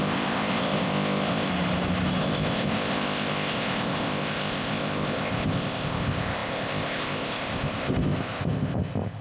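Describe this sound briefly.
Heavy diesel engines of a Claas Jaguar forage harvester and a Fendt 724 tractor running steadily while chopping maize, with a dense hiss of crop over the engine drone.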